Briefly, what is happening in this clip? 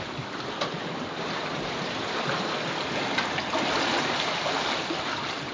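Sea water rushing and splashing along the hull of a sailboat under sail, with wind, as a steady wash. A few light clicks from the boat come through it.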